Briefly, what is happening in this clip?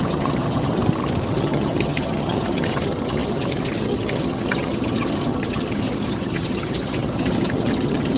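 Snowmelt dripping and trickling from the eaves of a thatched roof: a steady fall of many drops.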